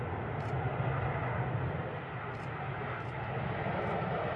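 B-2 Spirit stealth bomber's four turbofan jet engines running as the aircraft rolls along the runway: a steady jet rush.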